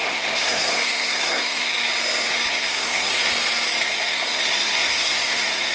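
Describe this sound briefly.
Cordless drill-driver spinning a cloth buffing wheel against a plexiglass sheet coated with acrylic polishing paste, running at a steady speed with a constant whine.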